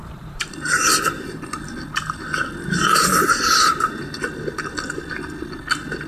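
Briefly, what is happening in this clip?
A man chewing and smacking his lips as he eats a chicken leg with rice and greens by hand, making many small wet clicks, over a low steady hum.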